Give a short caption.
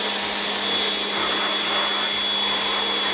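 Low-pressure electric power washer running steadily, its pump humming while the water jet hisses over an engine bay.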